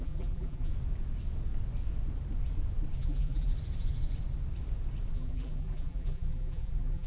Soundscapes > Nature
Autumn Forest Ambiance in the Odenwald
This field-recording was made in the Odenwald, near the village of Hesselbach. Various birdsong can be heard, as well as the sound of a woodpecker at work. The sound of pines falling from the trees can be made out, as well as the wind. A plane passes overhead. The recording was made on 12 October 2025 at 13:12 using a Zoom H5.